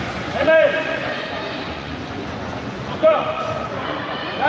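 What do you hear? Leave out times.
Voices and shouts of players and spectators echoing in a large sports hall over a steady background hum.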